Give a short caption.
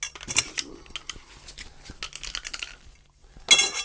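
Metal high-CFM grow-tent support poles clinking and knocking against each other as they are gathered up and laid down on the floor.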